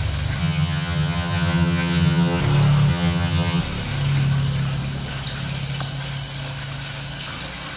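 Food sizzling in a frying pan, a steady hiss, with a low hum that swells from about one and a half to four and a half seconds in and then fades.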